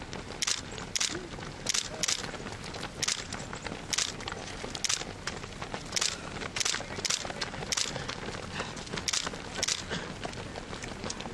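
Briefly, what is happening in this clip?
Footfalls of many runners passing close by on an asphalt road.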